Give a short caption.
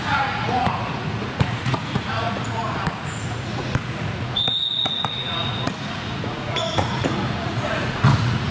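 Indoor volleyball play in a large echoing gym: sharp slaps of the ball being hit and players' voices calling.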